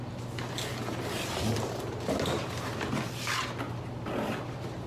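Cardboard shipping box being handled and opened: a run of short scrapes, rustles and knocks on the cardboard, loudest about two and a half seconds in.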